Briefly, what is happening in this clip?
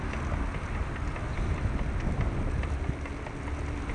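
Wind buffeting the microphone of a bicycle-mounted camera, with road noise from the moving bike.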